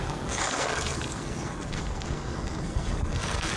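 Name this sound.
waves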